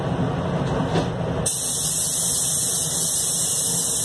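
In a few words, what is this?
spray gun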